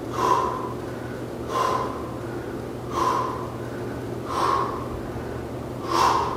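A man breathing hard in rhythm with banded push-ups: six short, heavy breaths about a second and a half apart, over a faint steady hum.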